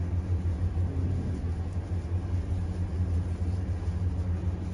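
Steady low rumble with a hum, unchanging throughout.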